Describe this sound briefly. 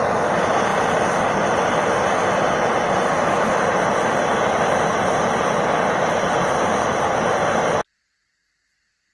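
Gas torch flame burning steadily into a firebrick while melting gold concentrate into a bead.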